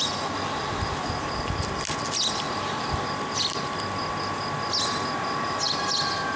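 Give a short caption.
Crickets chirping in a steady fast pulse.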